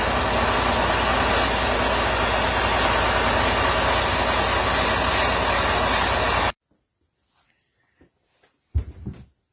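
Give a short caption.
Ryobi belt and disc sander running steadily as a cedar piece is held to it to round its corners.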